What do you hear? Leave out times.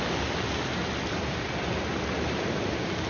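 Heavy rain beating steadily on a car, heard from inside the cabin, with a low steady rumble underneath.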